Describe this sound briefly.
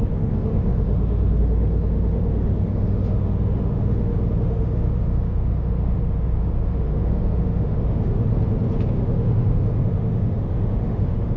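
Scania P410 truck's diesel engine running under way, heard from inside the cab.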